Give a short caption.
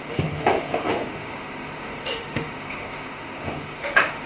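Light clicks and knocks of plastic spice jars and their lids being handled, about half a dozen.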